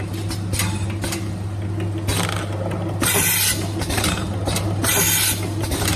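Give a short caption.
Automatic paper-tube can seaming machine and its conveyor running.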